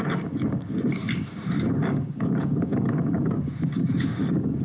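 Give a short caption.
Police body-camera audio: steady rumbling and rustling from clothing brushing the microphone and freeway traffic, with scraping and clatter of handling at the open door of a police car.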